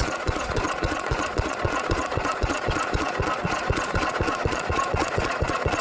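Vintage single-cylinder stationary engine, just hand-started, running steadily at idle with a fast, even beat of firing strokes.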